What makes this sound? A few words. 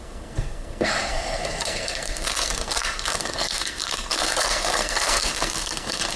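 card pack wrapper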